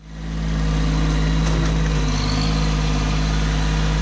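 Kubota B2601 compact tractor's three-cylinder diesel engine running steadily while it works the front loader, fading in over the first half second.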